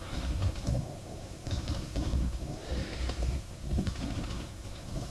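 Typing on a computer keyboard: a run of irregular keystroke clicks, over a steady low background hum.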